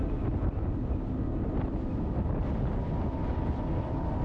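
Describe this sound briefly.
Boat with three outboard motors running at speed: a steady engine drone under heavy wind buffeting on the microphone, with the rush of water off the hull.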